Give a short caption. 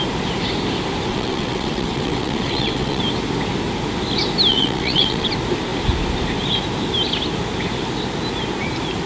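Wild birds chirping, with many short high calls scattered through, over a steady low background noise.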